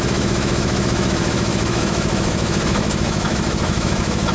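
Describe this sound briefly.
Car engine running steadily at an even pitch, heard from inside the cabin.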